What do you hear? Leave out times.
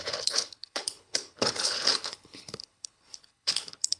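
Hands rummaging through a pile of loose plastic Lego bricks: irregular bursts of rattling and clicking, with short pauses between them.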